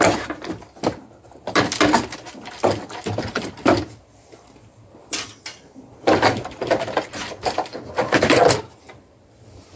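Hollow plastic clattering and knocking from the plastic windshield cowl panel of a VAZ-2110-family car being handled and pulled away. It comes in several bursts, with the busiest stretch a little past the middle, then goes quiet near the end.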